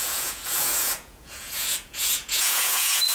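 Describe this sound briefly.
Canned compressed air hissing through a Puch ZA50 engine case's ports to blow out metal shavings from port chamfering: several short blasts, a quieter stretch.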